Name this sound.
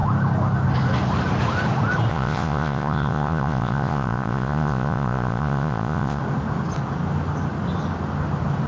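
siren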